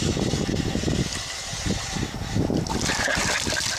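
A hooked walleye splashing and thrashing at the water's surface as it is reeled in on a spinning rod, loudest in the last second. Before that, dull low knocks and rumble.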